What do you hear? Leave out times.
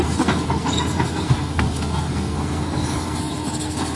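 D85 crawler bulldozer working soil, its diesel engine running steadily under load with scattered clanks.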